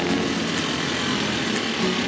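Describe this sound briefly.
Motorcycle engine running loudly and accelerating.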